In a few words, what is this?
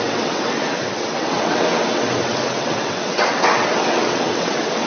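rowing machine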